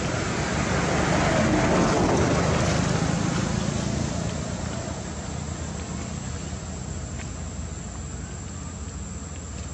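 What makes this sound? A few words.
background noise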